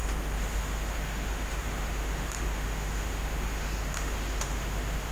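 Computer mouse clicking a few times: a quick double click at the start, then single clicks about two and a half and four seconds in, with one more shortly after, over a low steady hum.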